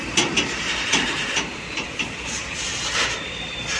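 Heavy tractor-trailer trucks hauling iso tanks running with a low steady engine rumble, with scattered clanks and knocks.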